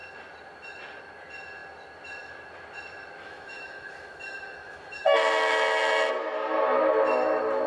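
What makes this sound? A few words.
train horn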